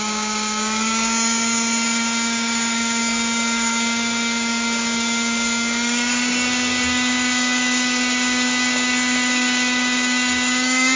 Sound effects > Objects / House appliances
TOOLPowr-Samsung Galaxy Smartphone, CU Fine Tool, Start, Run in Various Speeds, Low to High to Low, Shut Off Nicholas Judy TDC
A fine tool start, run in various speeds low to high to low and shut off.